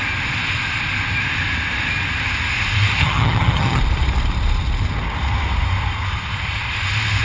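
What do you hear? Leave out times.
Wind rushing over a jumper-mounted camera's microphone during a parachute canopy descent: a steady low rumbling buffet, with a higher whistling hiss that comes and goes several times.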